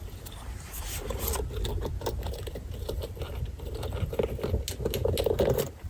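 Dwarf hamster eating from a food dish: faint, rapid clicks and crunches of nibbling, dying away near the end.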